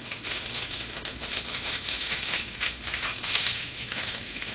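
Small sweet's wrapper crinkling in the hands as it is handled and pulled apart. There is a continuous run of small crackles, busiest in the second half.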